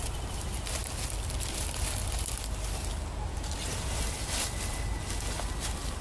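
Leafy branches and dry grass rustling and crackling as they are handled on the ground, with irregular sharp snaps.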